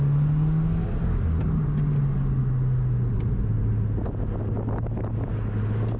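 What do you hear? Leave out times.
Subaru WRX's turbocharged 2.0-litre flat-four engine being driven hard through an autocross course, heard inside the cabin.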